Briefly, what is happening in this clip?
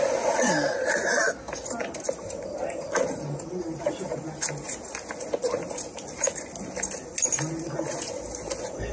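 Indistinct, muffled voices.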